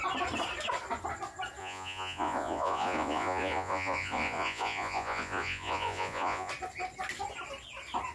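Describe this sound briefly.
A group of chickens clucking continuously while they feed at a trough, many short overlapping clucks with no pause.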